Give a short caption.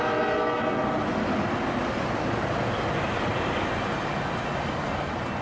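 EMD F40PH diesel locomotive pulling a Coaster commuter train away from the station, its 16-cylinder engine running hard under load as it accelerates past, with a thin high whine rising in pitch.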